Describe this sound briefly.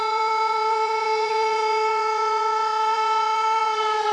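City civil-defence sirens sounding a long tone in tribute to the fallen, not as an alarm.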